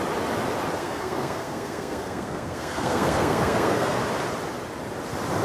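Ocean waves breaking and washing up a beach, a steady rushing surf that swells about halfway through and again near the end.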